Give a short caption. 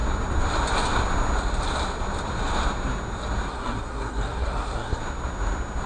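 Steady low rumble of a car's engine and tyres heard from inside the cabin as it creeps along in slow traffic.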